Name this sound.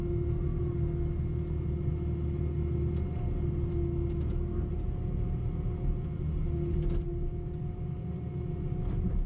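excavator engine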